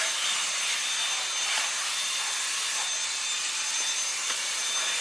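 Handheld Dyson cordless vacuum with a crevice nozzle running steadily across a hard floor: an even airy rush with a thin high whine over it.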